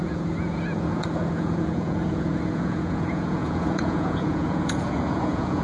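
Golf clubs striking balls on a driving range: three sharp clicks, about a second in, around four seconds in (the loudest) and just under a second later.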